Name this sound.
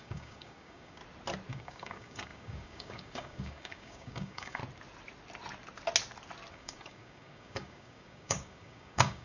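slime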